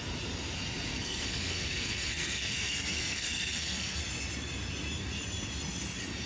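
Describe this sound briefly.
Freight cars of a long train rolling past on a curve, a steady rumble of steel wheels on rail.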